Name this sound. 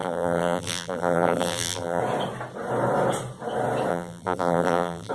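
animal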